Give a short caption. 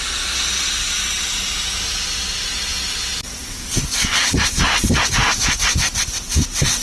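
Steady hiss of nitrogen escaping under about 400 psi test pressure from a pinhole leak in a corroded copper refrigerant suction line.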